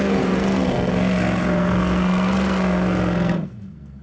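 Land Rover Discovery 2's V8 engine revved hard and held at high, steady revs while driving through mud. About three and a half seconds in the sound drops suddenly to a lower engine rumble.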